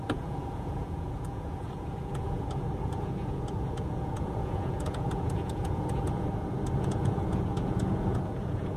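Rotary temperature knob on an Opel Vectra's climate control panel clicking through its detents as it is turned, in runs of light ticks that come thickest in the second half, with a sharper click near the start and another near the end. A steady hum lies underneath.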